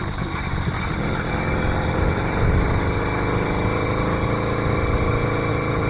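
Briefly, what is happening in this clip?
Engine of an 80cc two-stroke motorized-bicycle kit running as the bike rides along.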